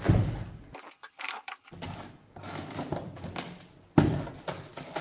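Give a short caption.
Cardboard box being handled and opened: irregular scraping and rustling of cardboard with scattered knocks and thumps as the box is turned, its flaps opened and a cardboard insert lifted out.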